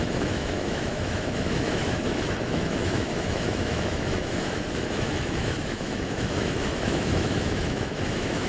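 Steady rush of wind and road noise from a scooter cruising at motorway speed, with wind buffeting the camera's microphone.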